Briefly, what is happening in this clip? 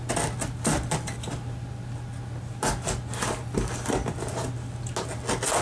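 A curved-blade knife cutting and scraping along the taped seams of a cardboard shipping box, in irregular scratches and sharp clicks.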